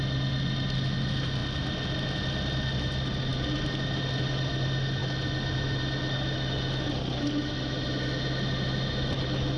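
New Holland T6 tractor driving a flail mower through rough grass and reeds: a loud, steady mechanical running sound with a constant low hum.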